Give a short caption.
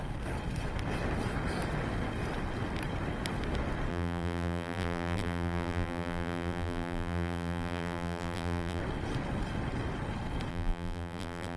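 Steady wind noise rushing over the microphone of a camera on a moving road bike, with road rumble from the ride and scattered light clicks.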